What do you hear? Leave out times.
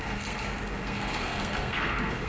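Metal rattling and scraping from a wheeled foundry ladle cart being pushed across the floor, in short irregular bursts over a steady low workshop hum.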